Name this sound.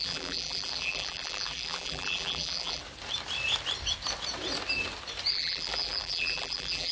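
songbird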